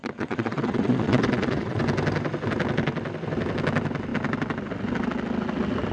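Corded Black+Decker jigsaw cutting through the coop's wall panel, the blade going through easily. It starts with a few separate stuttering strokes as the blade bites, then settles into a loud, steady run of rapid strokes.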